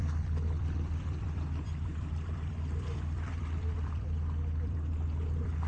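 Small waves lapping and splashing against shoreline rocks, over the steady low drone of a boat engine running.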